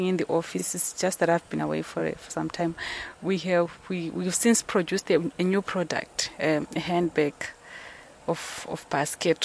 Office of Basilwizi Trust, Binga, Zimbabwe - Abbigal Muleya - they teach me what i don't know...
Abbigal describes her work with rural women, the partnership she experiences “they teach me what I don’t know, and I teach them what they don’t know”… and she relates how she re-tells information she has gathered in online research to the local crafts women so that together with them, and based on their knowledge and skills, new products and new ways of production can be developed …
The recordings with Abbigal are archived here: